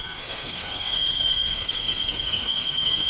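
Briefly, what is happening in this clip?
A high-speed electric motor, a corded power tool, runs with a steady high-pitched whine over a rushing hiss.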